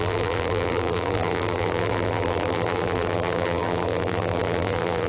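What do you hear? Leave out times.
John Deere 540E log skidder's diesel engine running steadily, heard from inside the cab.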